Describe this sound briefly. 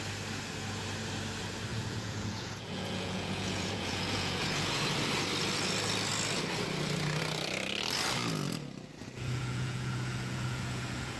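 Tractor engines running steadily as tractors pass slowly along the street.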